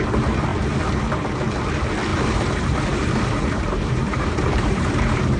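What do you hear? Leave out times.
Rough sea: steady noise of waves and surf with wind buffeting the microphone, swelling a little at times.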